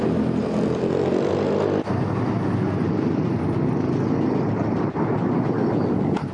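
Pit bike engine running hard at speed, loud and continuous, its pitch wavering slightly as the throttle changes.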